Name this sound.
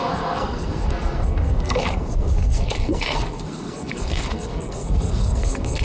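fishing reel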